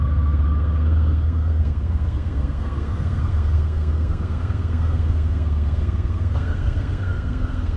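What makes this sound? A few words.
motorcycle engine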